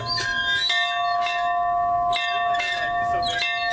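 A small church bell being rung by hand: three clapper strikes about a second and a half apart, each one ringing on into the next.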